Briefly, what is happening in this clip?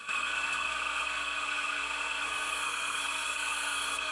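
Servonaut SMX sound module in the RC truck playing a simulated Duramax diesel engine idling steadily through the model's speaker.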